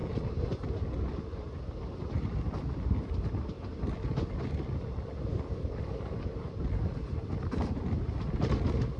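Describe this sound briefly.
Passenger train running at speed, heard from the open doorway of a coach: a steady loud rumble and rattle of wheels on rail with rushing air.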